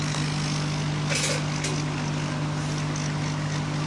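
Hot air rework gun blowing onto a phone circuit board, a steady fan hum with rushing air, as it heats the board to desolder a SIM card connector.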